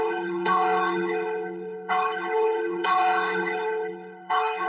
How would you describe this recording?
St-Victor de Buthon (Eure-et-Loir), Église St-Victor et St-Gilles, volée cloche 1, Prise de son : JF CAVRO